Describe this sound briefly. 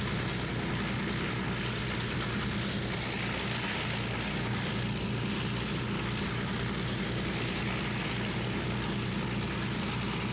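Avro Lancaster's Rolls-Royce Merlin V12 engines running steadily during a ground engine run.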